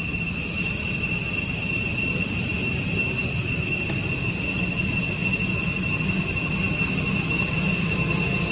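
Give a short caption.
Steady high-pitched insect drone holding one even tone, with a low rumble underneath.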